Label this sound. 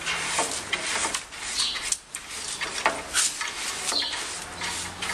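animal chirp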